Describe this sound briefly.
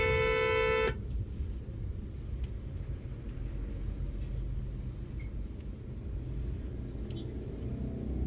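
Steady low engine and road rumble heard from inside a car's cabin in slow city traffic.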